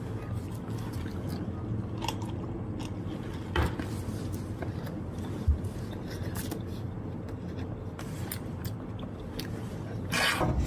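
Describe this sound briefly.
A person biting into and chewing a fried fish sandwich: soft crunches of the breaded filet and scattered small mouth clicks.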